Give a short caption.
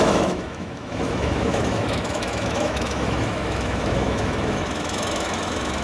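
Terex RH30F hydraulic excavator running under load while its Xcentric XR80 vibrating ripper chisels into a quarry rock face: a steady engine and hydraulic drone that swells and eases with the work, broken by several sharp cracks of rock giving way.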